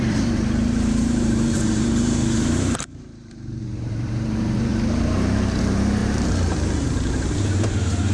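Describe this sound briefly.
ATV engine heard from on board while riding a dirt trail, its pitch rising and falling as the throttle opens and closes.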